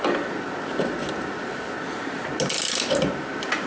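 Ratcheting torque wrench with a socket turning a bicycle rear-suspension pivot bolt. There are a few single clicks, then a quick run of ratchet clicks a little before three seconds in.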